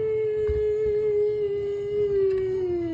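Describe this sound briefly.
A child making a car-engine noise with his voice for a toy car.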